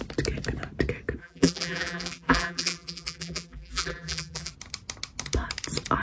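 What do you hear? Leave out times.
Long fingernails tapping and clicking rapidly on a hard plastic bottle, in quick irregular runs.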